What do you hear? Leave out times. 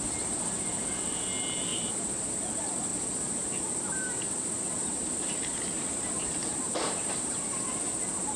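Steady high-pitched drone of an insect chorus.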